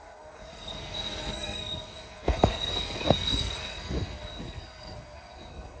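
Covered hopper cars of a slow BNSF freight train rolling by, their wheels squealing on the rail in a thin, high, steady tone. About two seconds in, a run of loud thumps and clanks comes from the passing cars.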